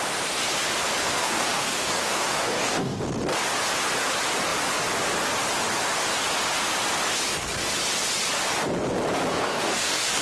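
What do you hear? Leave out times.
Loud, steady rush of freefall wind buffeting a helmet-mounted camera's microphone during a skydive, dipping briefly a few times.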